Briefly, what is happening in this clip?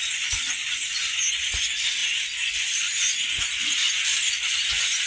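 A large flock of small songbirds calling together: a dense, steady din of many overlapping high-pitched chirps.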